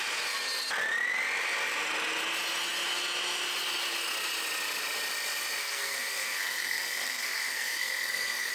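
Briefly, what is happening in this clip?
Cut-off saw with a diamond blade grinding through a block of stone, a continuous harsh grinding with a high whine that sags and rises in pitch several times as the blade is worked through the cut.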